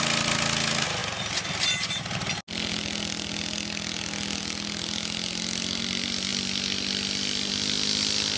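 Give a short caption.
Small garden pulling tractor engine running at a steady pitch under load, growing gradually louder.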